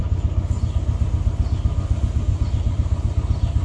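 Motorcycle engine idling with a steady, rapid low beat, cut off suddenly near the end.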